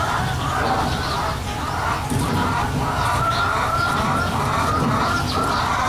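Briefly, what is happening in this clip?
Chickens clucking: a rapid run of clucks.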